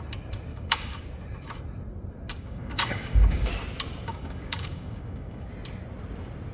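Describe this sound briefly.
Light metallic clicks and knocks of hands working the new steering sector gear and its pivot bolt hardware on a Cub Cadet LT1045 lawn tractor.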